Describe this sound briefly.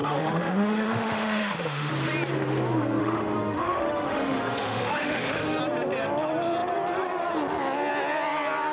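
Autocross race cars' engines running hard on a dirt track, several overlapping engine notes rising and falling continuously as the drivers rev, shift and brake through the corners.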